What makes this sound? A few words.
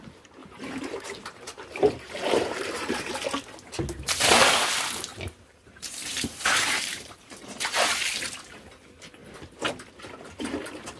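water splashing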